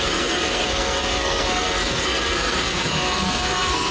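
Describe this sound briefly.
iRobot Roomba robot vacuum running across a hardwood floor: a steady whir of its motor and brushes.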